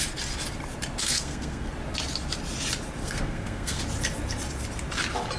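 Crepe-paper leaves and dry grapevine twigs rustling and crinkling under the fingers as a small paper leaf is pushed into a grapevine wreath: an irregular string of short crinkles and scrapes.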